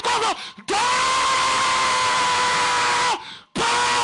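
A man's voice shouting into a microphone, distorted through the PA. It starts in short rapid bursts, then holds one long steady yell for about two and a half seconds, then another long yell begins near the end.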